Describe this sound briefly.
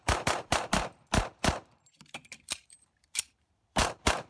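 A single-stack semi-automatic pistol firing a rapid string of about a dozen shots in quick groups.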